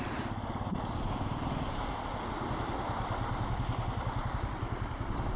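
Water rushing steadily through an open sluice gate, a continuous turbulent noise.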